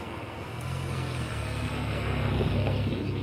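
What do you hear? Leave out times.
Hindustan Ambassador car driving on a dirt road.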